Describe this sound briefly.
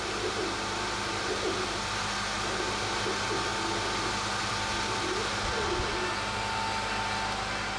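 Laser cutter running a cut through a sheet of acrylic: a steady rushing of air from the machine, with a faint whine that wavers in pitch as the cutting head moves.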